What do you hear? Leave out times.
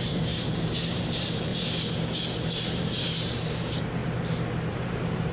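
Airbrush with a 0.5 mm nozzle spraying solvent-based metallic paint.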